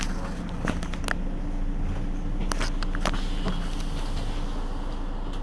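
Mercedes-Benz Citaro G C2 articulated bus standing with its engine idling, a steady low hum, with a few sharp clicks in the first half.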